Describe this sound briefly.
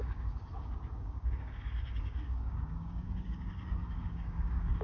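Phone keypad tones, three short beeps as a number is dialled.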